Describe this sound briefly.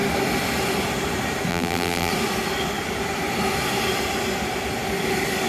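Double-deck regional trains running on the main line, heard as steady wheel and rail noise.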